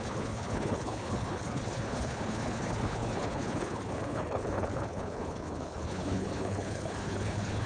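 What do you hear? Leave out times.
Four-wheeler (ATV) engine running steadily while being ridden, with heavy wind rushing over the microphone.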